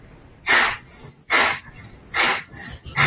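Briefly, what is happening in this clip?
A person doing bellows breath (bhastrika pranayama).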